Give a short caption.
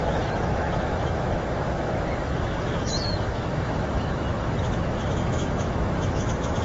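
Birds giving short, high chirps, some in quick runs of two or three, over a steady low outdoor background noise.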